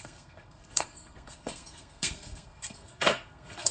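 A few footsteps on a concrete shop floor over a low steady hum, the loudest step about three seconds in.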